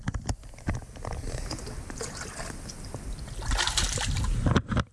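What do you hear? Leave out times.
Handling knocks and rubbing close to the microphone, with wind rumble, as a small spotted bass is released over the side of a bass boat with a light splash.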